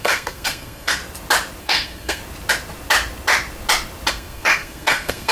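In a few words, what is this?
clapping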